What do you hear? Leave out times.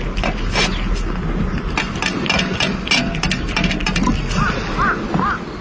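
Cats eating from a metal dish: a run of sharp clicks and clinks from chewing and from teeth and tongues striking the metal, over a steady low hum.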